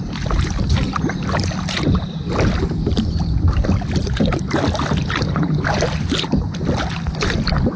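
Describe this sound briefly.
Water splashing and lapping around a kayak, in irregular short splashes, over a steady low wind rumble on the microphone.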